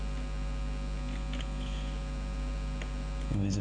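Steady low electrical mains hum on the recording, with a few faint clicks; a man starts speaking near the end.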